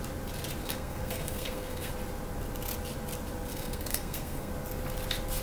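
Scissors cutting paper: a run of faint, irregular snips.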